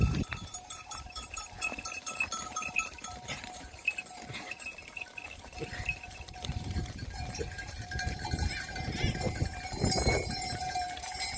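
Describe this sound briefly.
Livestock bells ringing steadily, as on a flock of sheep and goats.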